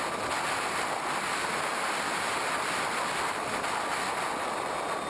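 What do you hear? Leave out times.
Electric motor and propeller of a Skywalker 1900 FPV plane heard through the onboard GoPro: a steady whine over heavy rushing wind and propeller noise.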